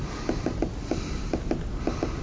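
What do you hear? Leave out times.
Handling noise: irregular light clicks and taps with brief scratchy rubbing, from fingers and a phone against a clear ant-nest container.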